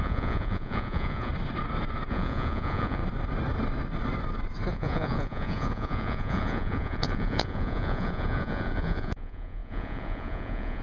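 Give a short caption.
Steady road and wind noise from a moving car.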